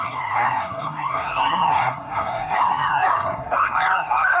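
A harnessed sled dog team barking, yipping and howling over one another, many dogs at once with sharp barks mixed with long rising and falling howls: the eager clamour of dogs held at a race start line.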